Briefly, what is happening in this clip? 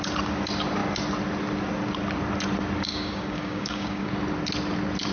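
Close-up eating sounds: chewing and biting into crunchy fried dried fish, with many small, sharp clicks scattered throughout, over a steady low hum.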